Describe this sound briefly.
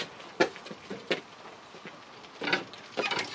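Motorcycle being pushed up a metal ramp onto a towbar-mounted rack, with clanks, knocks and rattles of the tyres and frame against the steel rack.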